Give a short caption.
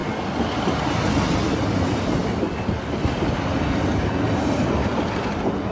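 A Class 153 and Class 156 diesel multiple unit passes over the level crossing: diesel engines running and wheels clattering over the rails.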